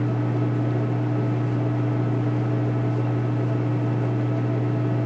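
Reef aquarium pumps running: a steady low hum with a fainter higher tone above it and an even hiss, unchanging throughout.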